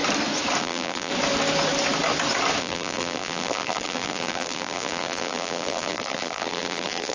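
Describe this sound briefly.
Irregular metallic clicks and clinks of hand tools working on a car engine.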